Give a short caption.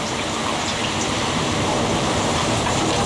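Heavy rain pouring steadily in a thunderstorm.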